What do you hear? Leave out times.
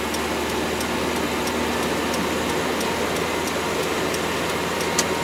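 Steady engine and road noise heard inside the cab of a GAZelle light truck on the move, with a few light clicks.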